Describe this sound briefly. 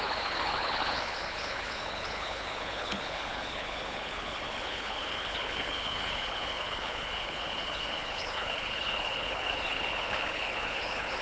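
Pair of Class 20 diesel locomotives approaching at a distance: a high whistle that slowly falls in pitch over a steady haze of engine and background noise.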